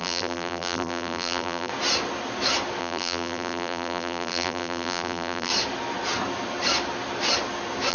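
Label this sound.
CNC lathe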